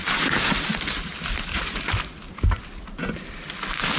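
A few light knocks and rustling as a steel T-post and an upturned T-post driver are handled, the sharpest knock about two seconds in followed by a dull thud.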